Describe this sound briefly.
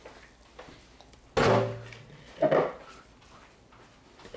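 A silicone spatula scraping sticky ground meat out of a plastic food processor bowl, with a few sharp knocks against the bowl.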